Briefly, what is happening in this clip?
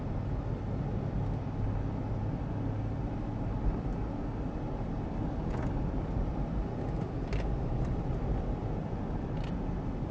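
Steady low rumble of a car's engine and tyres, heard from inside its cabin while driving.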